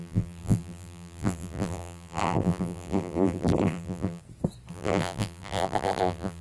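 Scattered clicks, knocks and rustling as a handheld camera is handled and fitted back onto a tripod, with the busiest knocking about halfway through.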